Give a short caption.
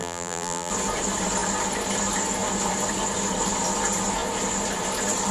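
Steady running and bubbling water in a goldfish aquarium, the tank's water circulating without pause, over a low steady hum.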